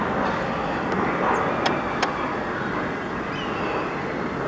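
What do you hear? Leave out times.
Jet engines of a Boeing 737-900 (CFM56-7B turbofans) passing low overhead on landing approach: a steady rush of jet noise that swells and eases slightly.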